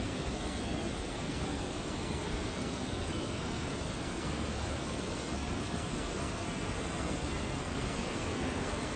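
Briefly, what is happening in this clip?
Waterfall cascades rushing over boulders: a loud, steady, unbroken wash of white water.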